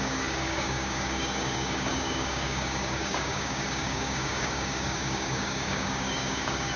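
Single-facer corrugated paperboard production line running: a steady machine drone with a low hum.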